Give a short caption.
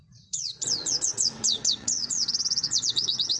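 White-eye (pleci) singing: fast, high, down-slurred whistled notes in quick bursts.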